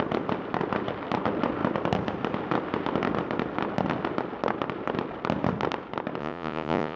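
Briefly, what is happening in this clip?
Fireworks display.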